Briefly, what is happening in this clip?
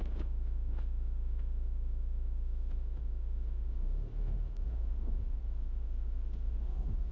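Low, steady rumble of a four-wheel drive's engine heard inside the cabin.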